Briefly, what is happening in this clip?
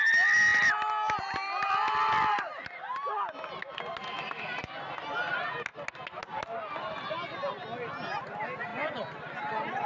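A crowd shouting and cheering, many voices overlapping.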